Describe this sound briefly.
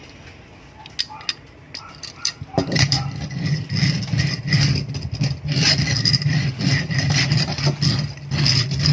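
Rubbing and scraping, dotted with small clicks, as hands handle a small die-cast toy car, its cardboard box and its plastic wrapping.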